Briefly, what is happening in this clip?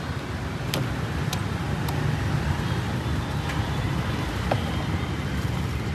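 Large knife hacking and shaving green coconuts: irregular sharp chops and knocks into the husk, over a steady rumble of street traffic.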